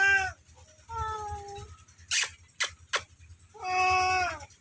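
Domestic cat meowing three times, each meow a drawn-out call that arches in pitch, the middle one fainter and lower. A few sharp clicks fall between the second and third meows.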